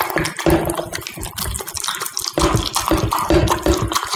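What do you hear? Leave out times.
Italian greyhound eating raw minced duck from a pottery bowl: a continuous run of wet smacking, chewing and licking clicks.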